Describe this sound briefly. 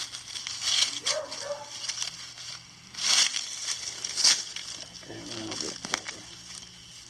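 Digging a target out of grassy soil strewn with dry oak leaves: repeated short crunching and scraping of dirt, grass roots and dry leaves, in irregular bursts.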